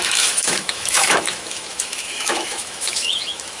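Thin sheet metal being handled and bent by hand: scattered light clicks, ticks and crinkles from a galvanized 6-inch start collar and the panel's torn metal edge, the sharpest tick just over a second in. A faint bird chirp is heard near the end.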